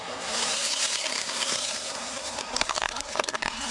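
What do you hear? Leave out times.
Vacuum cleaner running with a steady motor hum, under dense crunching and crackling as dirt is sucked up from a rug.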